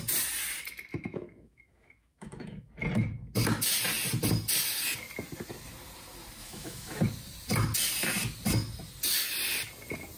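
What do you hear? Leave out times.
Rivet gun setting blind (pop) rivets through the Dacron rib tapes of a fabric-covered aircraft wing.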